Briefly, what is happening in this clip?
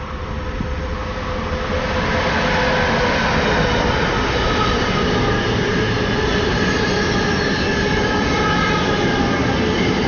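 Trains at a railway station.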